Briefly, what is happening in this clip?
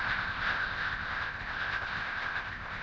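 Honda X4 motorcycle under way in traffic: a steady rush of wind and riding noise on the camera's microphone, with the inline-four engine underneath.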